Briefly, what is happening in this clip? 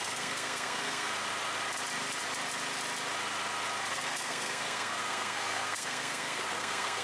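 An electric power tool's motor running continuously at a steady speed, a constant whine over a wide rushing noise.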